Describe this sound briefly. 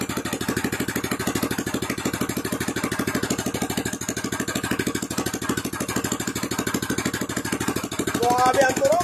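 Robin EY28D 7.5 hp single-cylinder four-stroke engine running at a steady idle, its even firing pulses unchanging.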